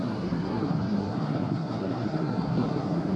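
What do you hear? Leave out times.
Steady rumble of a boat's engine with water washing along the hull, and some wind on the microphone.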